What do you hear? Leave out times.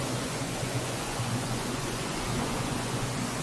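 Thunderstorm: steady rain hissing throughout.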